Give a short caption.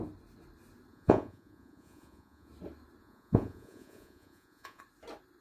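Irregular knocks and clinks of kitchen utensils, a frying pan on a gas hob and a knife on the worktop: about fifteen sharp strikes, unevenly spaced, with quiet gaps between.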